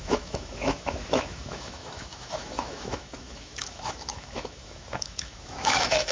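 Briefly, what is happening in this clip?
A person biting and chewing crisp, juicy wax apple (jambu air) with rujak sauce: a steady run of wet crunches.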